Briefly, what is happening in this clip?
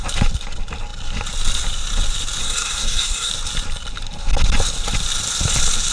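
Skis scraping and carving over a groomed snow piste during a fast run, with sharp clicks of the edges and wind buffeting the microphone.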